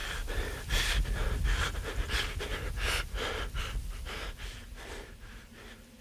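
A man panting hard and out of breath, with quick breaths about two or three a second that grow gradually quieter.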